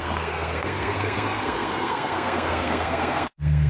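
Steady rushing of a flowing stream over a faint low hum. Shortly before the end the sound cuts out for an instant, and a louder, steady low engine hum takes over.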